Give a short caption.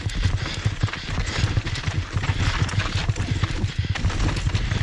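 Mountain bike descending a loose, rocky trail at speed. The tyres crunch over stones and the bike rattles and clatters in a dense, unbroken run of knocks, with a heavy low rumble underneath.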